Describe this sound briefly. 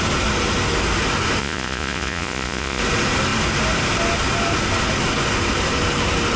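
Steady airflow rushing over the fiberglass canopy of a Jantar Std. 2 sailplane in gliding flight, with the variometer's audio tone sliding up and down in pitch as the glider's vertical speed changes.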